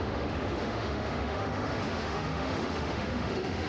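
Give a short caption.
A pack of dirt-track race cars running at speed around the oval, their engines rising and falling in pitch as they come around and pass.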